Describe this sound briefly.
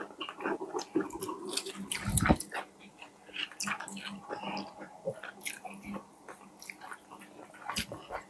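Close-up eating sounds of fried chicken being bitten and chewed: scattered wet smacks and crunchy clicks at irregular intervals.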